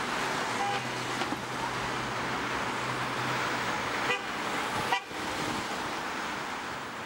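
City street traffic: cars driving past with a steady low engine hum, and two short sharp sounds about four and four and a half seconds in. The sound fades out near the end.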